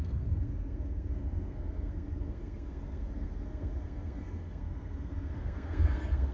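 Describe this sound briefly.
Car driving, heard from inside the cabin: a steady low rumble of tyres and engine.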